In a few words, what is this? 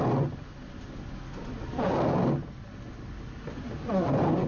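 windscreen wiper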